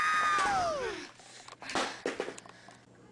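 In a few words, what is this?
scream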